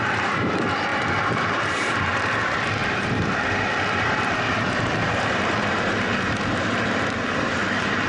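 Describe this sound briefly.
Boeing 777-300 airliner's twin jet engines running steadily as it rolls past on the ground: a constant roar with a faint steady whine.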